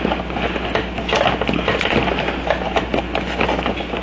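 Irregular small clicks and taps of a speedometer cable end being worked by hand into its socket on the back of a Kymco Super 9 scooter's instrument cluster, over a steady hiss.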